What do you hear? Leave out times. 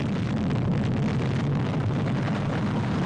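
Deep, loud rumble of the first hydrogen bomb explosion, starting abruptly just after the countdown reaches one and carrying on steadily.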